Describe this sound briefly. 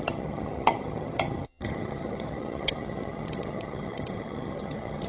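Steady room noise with a handful of light clinks against a glass dessert cup.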